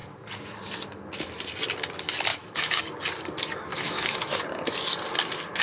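A stack of paper banknotes being handled and straightened, rustling and crinkling in quick, irregular crackles that get busier after the first second or so.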